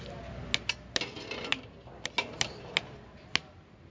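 A metal spoon clicking against a bowl as it cuts through and turns diced avocado: about a dozen sharp, irregular clicks.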